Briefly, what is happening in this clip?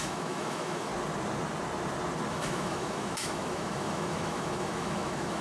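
A few light clicks while a Hatsan Striker 1000x .22 break-barrel spring-piston air rifle is cocked and loaded.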